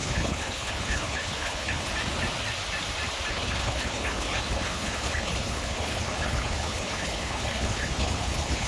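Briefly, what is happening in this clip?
Ducklings peeping in quick runs of short, high calls, over the steady rush of shallow stream water and a low rumble.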